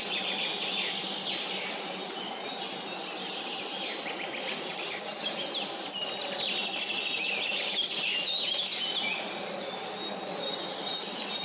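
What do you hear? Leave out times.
Woodland birdsong: several songbirds singing at once, a dense overlapping chorus of high chirps and quick trills.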